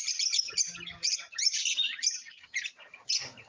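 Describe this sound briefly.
A mixed flock of lovebirds and budgerigars chirping and squawking, with many short, shrill calls overlapping.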